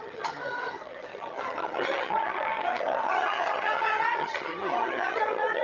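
Several voices on a rugby field calling and shouting over one another, indistinct, getting louder about one and a half seconds in, with a couple of sharp knocks among them.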